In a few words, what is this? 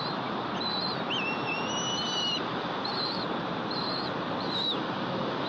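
eaglet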